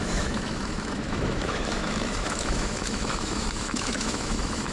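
Mountain bike rolling along a trail: a steady rush of tyre and wind noise with scattered sharp clicks and rattles.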